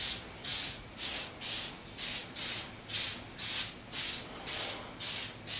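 Aerosol can of Bulldog adhesion promoter sprayed onto a sanded plastic bumper cover in short repeated hisses, about two a second.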